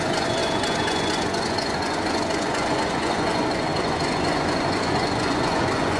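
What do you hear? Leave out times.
Diesel engine of an Alco WDS-6AD shunting locomotive running steadily at close range, with a constant high whine over the engine sound.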